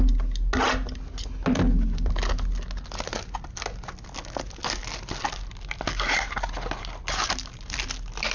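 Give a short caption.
Foil trading-card pack wrappers and card packaging crinkling and tearing in irregular bursts of rustling, with a few soft knocks as boxes and packs are handled.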